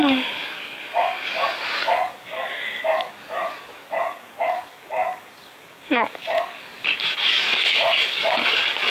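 A dog barking repeatedly in the background, about two barks a second for several seconds. Near the end comes a rustle of dry feed pellets being handled.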